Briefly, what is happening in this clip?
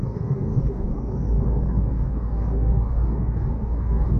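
A car driving steadily through a road tunnel, heard from inside the cabin: a low, even rumble of tyres and engine.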